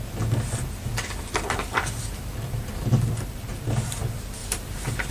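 Sheet of origami paper being fan-folded by hand on a tabletop: irregular small creasing crackles, rustles and light taps of paper and fingers against the table.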